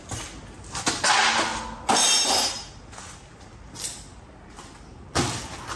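Pieces of scrap metal clanking as they are handled and tossed into scrap bins while being sorted: two loud clanks with a short metallic ring, about a second and two seconds in, and lighter knocks and rattles around them.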